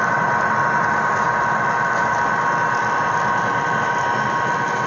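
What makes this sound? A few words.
model train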